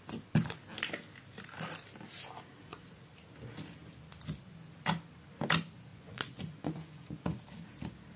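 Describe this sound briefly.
Clear slime being stretched, folded and mixed by hand and set down on a wooden table, making irregular sharp clicks and small pops.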